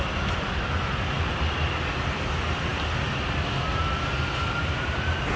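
Steady low rumble and hiss of an observation-tower ride carrying its open-sided cabin upward, with a faint whine that rises slowly in pitch about four seconds in.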